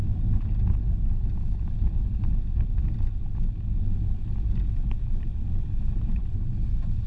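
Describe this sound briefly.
Renault Clio driving over a rough gravel dirt road: a steady low rumble of engine and tyres on loose stones.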